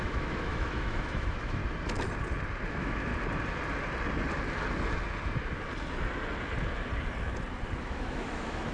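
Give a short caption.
Steady wind rush and deep rumble from riding an Ecoxtrem Bison 800 W electric scooter along a paved road.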